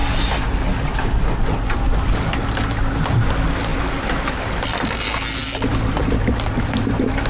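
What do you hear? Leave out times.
Outboard motors running slowly at trolling speed, a steady low hum.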